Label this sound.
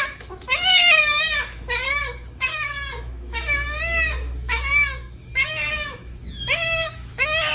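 cat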